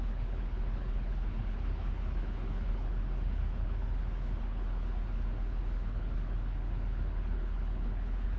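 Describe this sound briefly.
Idling car engine heard from inside the cabin: a steady low rumble.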